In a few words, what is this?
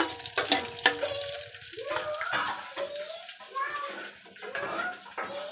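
cooking pot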